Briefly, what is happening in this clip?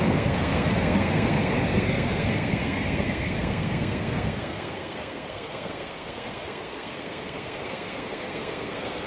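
Sea surf breaking and washing over rock ledges at the foot of a cliff, a continuous rushing wash with wind rumbling on the microphone.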